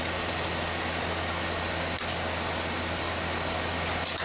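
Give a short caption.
Steady low hum of an ice-roll cold pan's refrigeration unit.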